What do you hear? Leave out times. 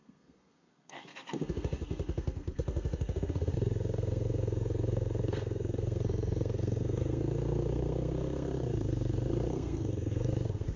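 A few light clicks.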